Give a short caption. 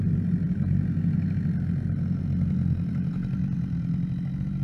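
Kubota R430 articulated wheel loader's turbo diesel engine revving up and down repeatedly as the machine works the grapple and moves.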